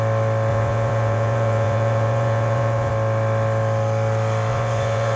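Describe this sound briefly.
Speedboat's outboard motor running at a steady cruising speed: an even, unchanging drone with a strong low hum.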